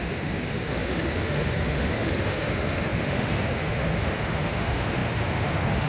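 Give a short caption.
Shallow, clear stream running steadily over pebbles and rocks.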